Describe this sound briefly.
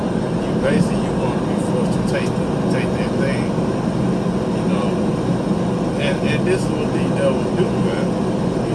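Steady engine drone and road noise inside the cab of a truck cruising at highway speed.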